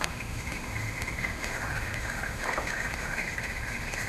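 Engine oil trickling steadily into a plastic drain pan while the engine drains for an oil change, with a few faint ticks.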